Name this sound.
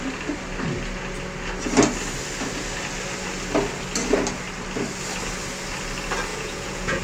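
stir-frying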